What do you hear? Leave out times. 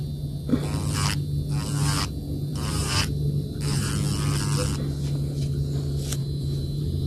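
Electric nail file (e-file) running.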